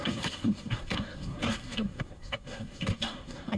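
Irregular light clicks and knocks of hand work under the bonnet, a few a second: tools and fingers handling the metal radiator support bracket and its plastic wiring-loom clips as the bracket is worked free.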